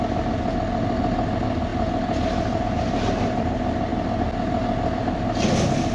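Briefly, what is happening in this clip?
Tractor-driven Gehl 100 grinder-mixer running with a steady hum.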